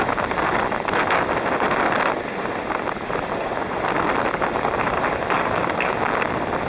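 Wind buffeting the microphone of a camera moving at skating speed, over the rolling of inline skate wheels on asphalt.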